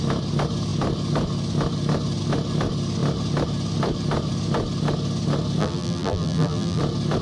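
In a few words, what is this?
truck engine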